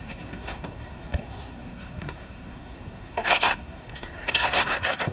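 Mostly near silence, with faint scratchy rubbing in the second half as the nozzle of a liquid glue bottle is drawn across card stock to lay down glue.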